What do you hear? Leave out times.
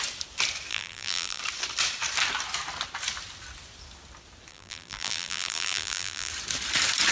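Footsteps crunching on dry leaves, pine needles and sticks, heard as scattered light crackles and rustles.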